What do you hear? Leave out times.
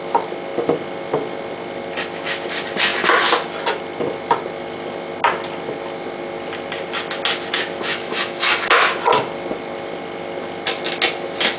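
Kitchen knife slicing through a new onion and knocking down onto a plastic cutting board.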